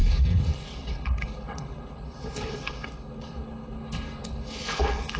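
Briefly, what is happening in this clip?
Computer keyboard keystrokes and mouse clicks, irregular and scattered, with a few dull knocks.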